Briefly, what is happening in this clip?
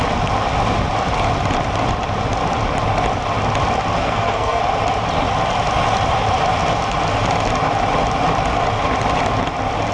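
Steady wind rush and road noise on the microphone of a camera mounted on a road bike's handlebars, the bike rolling on asphalt at about 45 km/h.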